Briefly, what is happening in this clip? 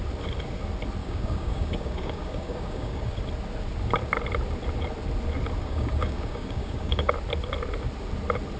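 Flowing creek water heard underwater through a submerged camera: a steady, muffled low rumble, with faint scattered clicks.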